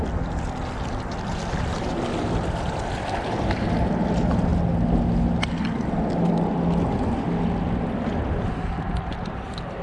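An engine running with a steady hum, over a constant wash of wind and water noise.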